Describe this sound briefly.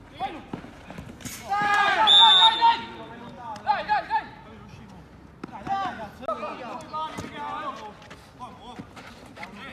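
Players shouting and calling out on a small football pitch.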